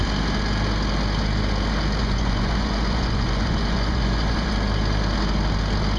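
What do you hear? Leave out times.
Fire engine running steadily at idle, a constant low engine hum.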